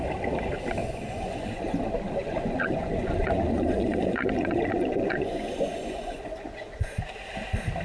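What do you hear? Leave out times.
Scuba regulator breathing heard underwater.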